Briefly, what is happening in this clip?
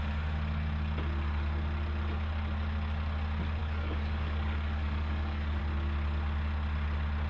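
Diesel engine of a compact excavator running steadily with a low hum, the overtones shifting a little as the hydraulics take load while digging.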